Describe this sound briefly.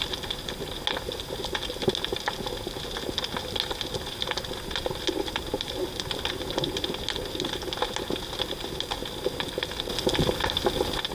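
Underwater reef recording: a dense, irregular crackle of sharp clicks, a few single clicks louder than the rest, over a steady faint hiss with a thin high tone.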